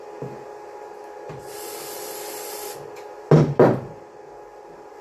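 Brake caliper parts being handled: a light scrape, then two loud knocks in quick succession about three and a half seconds in, as the parts are struck or set down.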